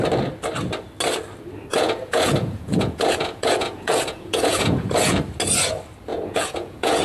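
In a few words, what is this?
spatula scraping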